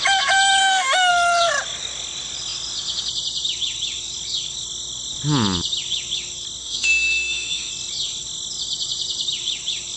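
A rooster crows once, a long call held at a few steady pitches, then small birds chirp throughout. About halfway, a short call sweeps quickly down in pitch.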